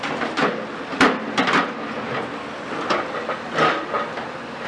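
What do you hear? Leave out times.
Steel hall framework being wrenched apart by a long-reach demolition excavator: irregular metallic clanks, creaks and screeches of steel members bending and scraping.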